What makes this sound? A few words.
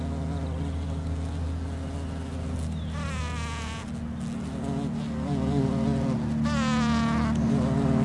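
bee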